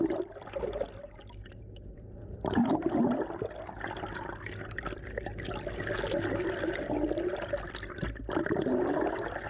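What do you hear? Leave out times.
Underwater churning and gurgling of air bubbles as a swimmer plunges into the sea, heard through an underwater camera, coming in several louder surges.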